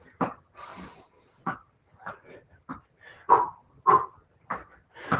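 A man's short, sharp exertion breaths, about nine of them at an even pace of roughly one every two-thirds of a second, as he weaves a ball in quick figure-eights through his legs in a low crouch.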